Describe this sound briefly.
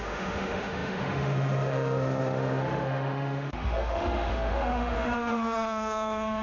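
Race car engines passing one after another.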